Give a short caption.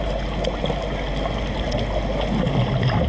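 Muffled underwater water noise picked up by a camera in a waterproof housing, an uneven low rumbling wash that swells and fades as the camera moves.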